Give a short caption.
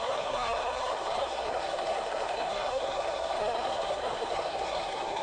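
An ESU sound decoder in an H0 model of a DB class 704 tower railcar plays its diesel engine sound through the model's small loudspeaker as the model drives. The sound runs steadily.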